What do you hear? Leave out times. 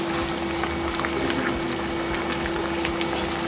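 Chicken and vegetables simmering in a seasoned liquid in a frying pan on a gas stove, stirred with a wooden spatula that gives light taps and scrapes against the pan, over a steady hum.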